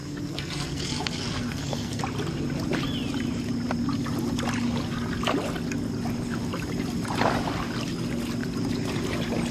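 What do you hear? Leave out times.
Kayak paddling: the double-bladed paddle dipping and dripping water.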